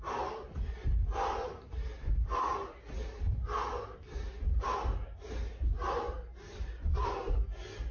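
A man breathing hard during jump lunges, with a sharp exhale at each jump, about once a second. Each exhale comes with a dull thud as his feet land on a carpeted floor.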